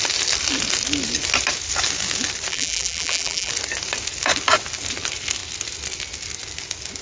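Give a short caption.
Cajun chicken sizzling hot off the campfire grill while pieces are moved onto a glass plate, the sizzle slowly fading.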